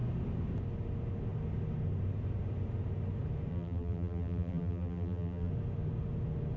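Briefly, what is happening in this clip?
Steady drone of a Sling 4's Rotax 914 turbocharged four-cylinder boxer engine and propeller, running at reduced power in the descent.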